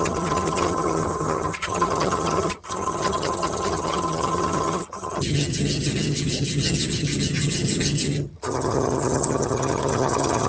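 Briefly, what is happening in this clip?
Steel blade of a Japanese deba knife being stroked back and forth on a wet whetstone by hand: a steady scraping rub of steel on stone.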